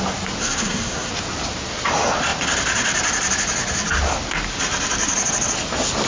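Pencil scratching on drawing paper in quick, repeated short strokes, with a couple of sharp ticks about four seconds in.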